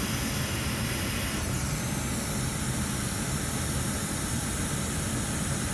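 Steady hiss of air-like background noise with no distinct events; about a second in its highest part drops away, leaving a faint thin high whine.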